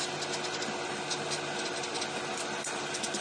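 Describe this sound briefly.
Black felt-tip marker scratching on paper.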